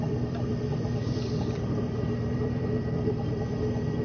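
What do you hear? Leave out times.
Potter's wheel spinning at speed with a steady low motor hum and rumble, as wet clay is centred by hand on the wheel head.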